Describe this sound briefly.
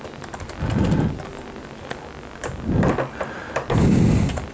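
Typing on a computer keyboard: irregular keystroke clicks.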